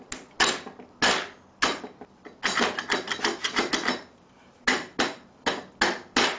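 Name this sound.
hand striking metal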